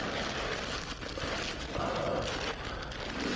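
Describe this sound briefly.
Plastic bag of black mulch crinkling and rustling as it is handled.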